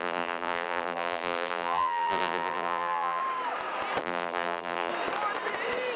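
New Year's Eve fireworks and firecrackers going off all around: a continuous dense crackle with many sharp bangs and pops throughout. About two seconds in there is a long, steady whistle lasting almost two seconds.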